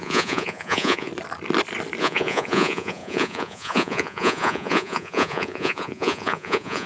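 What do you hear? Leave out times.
Close-miked crunching and chewing of a fried, batter-coated cheese corn dog.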